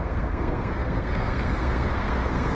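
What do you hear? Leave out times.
Riding noise picked up by a bicycle-mounted microphone in a furry windshield: a steady low rumble of wind and road running through the frame, with the hiss of tyres rolling on asphalt.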